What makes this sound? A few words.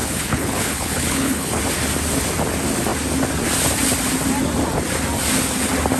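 motorboat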